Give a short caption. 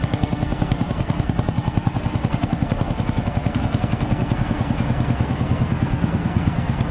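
Ursus C45 tractor's single-cylinder two-stroke hot-bulb engine running on the move, a fast, even beat of exhaust pulses.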